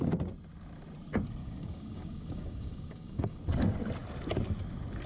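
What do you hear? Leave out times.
Scattered sharp knocks against a kayak's hull and water splashing as a small catfish is unhooked at the side, over a steady low rumble of wind and water.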